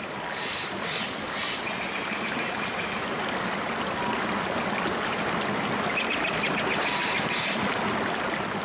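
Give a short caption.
Shallow stream rushing over rocks.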